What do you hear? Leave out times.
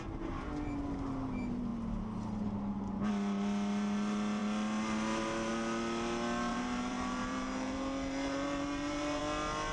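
BMW E46 M3's 3.2-litre straight-six, heard from inside the cabin, accelerating hard through the gears.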